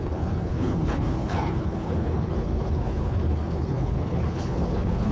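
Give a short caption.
City bus cabin noise while driving: a steady low engine and road rumble, with a few short knocks and rattles now and then.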